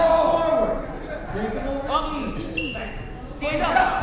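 Voices shouting and calling out across a gymnasium, with bursts of shouted calls; the words are not clear.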